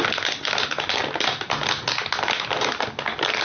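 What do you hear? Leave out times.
Clear plastic wrapper around a pack of crepe paper crinkling as it is squeezed, turned and pulled open by hand.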